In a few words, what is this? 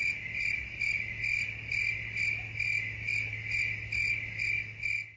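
cricket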